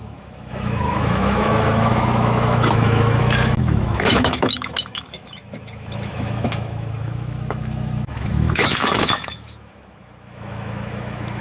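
Car tyre rolling over and crushing toys on asphalt, with the car's engine running low underneath. Sharp cracking and shattering of plastic and ceramic comes right at the start, about four and a half seconds in, in a longer crunching burst near the middle, and in smaller cracks near the end.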